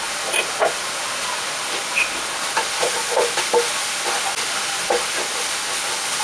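A metal spoon taps twice on a non-stick pan, then a spatula knocks and scrapes a few times while stirring chopped onions, over a faint steady hiss.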